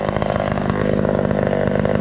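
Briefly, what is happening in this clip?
McCulloch Pro Mac 570 two-stroke chainsaw cutting into the base of a tree. The engine runs steadily in the wood and several times climbs sharply to a high whine at full throttle before dropping back.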